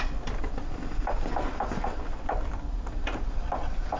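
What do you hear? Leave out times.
Triumph Speed Triple 1050R's 1050 cc three-cylinder engine idling in neutral with a rapid, uneven clicking knock that comes and goes in bursts, with a few louder single cracks. The owner traced this knocking to a loose front sprocket nut.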